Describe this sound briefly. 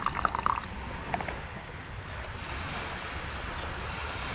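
Liquid being poured into a container.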